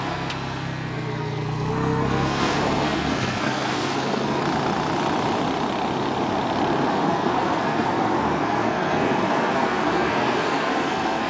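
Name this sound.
ocean waves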